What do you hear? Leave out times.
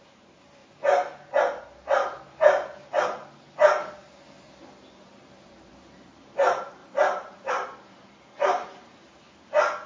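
A dog barking in short sharp barks: one bark.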